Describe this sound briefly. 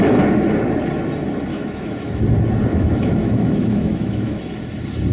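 Thunder in a rainstorm over steady rain.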